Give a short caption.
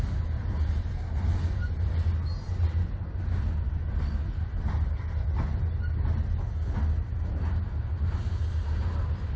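Freight cars, mostly covered hoppers, rolling past close by: a steady, heavy rumble of steel wheels on rail with a few scattered clicks.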